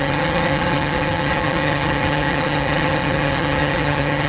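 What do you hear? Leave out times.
Hydraulic press's pump motor running with a steady hum, several held tones over a low rumble.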